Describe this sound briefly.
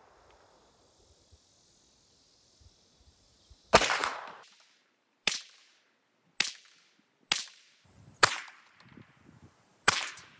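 Hi-Point 995TS 9mm semi-automatic carbine fired in slow, deliberate single shots, about fifteen sharp cracks each with a short echo tail.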